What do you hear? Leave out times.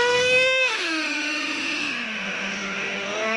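Traxxas Revo 3.3's two-stroke nitro engine, new and being broken in, running loud.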